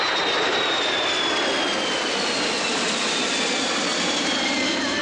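Two Kawasaki C-1 transport jets passing low in formation, their JT8D turbofan engines giving a loud, steady rushing noise with a high whine that falls slowly in pitch as they go by.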